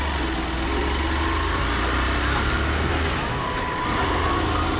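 A Hero motorcycle's engine running as the bike rides along, with wind rushing over the microphone. The sound eases briefly about three and a half seconds in, then picks up again.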